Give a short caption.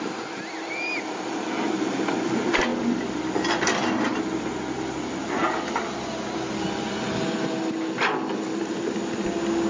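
Komatsu hydraulic excavator working, its engine and hydraulics running as a steady drone with a hiss on top, broken by a few sharp clanks and knocks.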